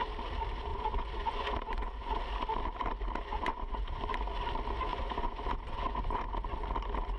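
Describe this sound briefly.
Mountain bike running fast downhill on a dirt trail, heard from a handlebar-mounted camera: a steady rumble of wind and tyre noise, with frequent small rattles and knocks as the bike goes over bumps.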